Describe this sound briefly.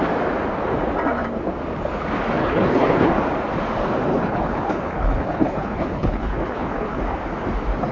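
Wind buffeting the microphone over small waves washing in shallow water.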